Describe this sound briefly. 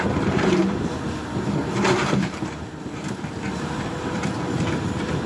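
Komatsu PC450 long-reach excavator working: its diesel engine and hydraulics run steadily with a held hum, while knocks now and then come from the bucket digging and dropping rock and mud.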